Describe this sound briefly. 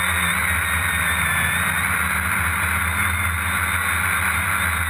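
Quadcopter drone's electric motors and propellers whining in flight, heard from its own onboard camera, with a steady low rumble beneath and the whine's pitch wavering up and down as the throttle changes.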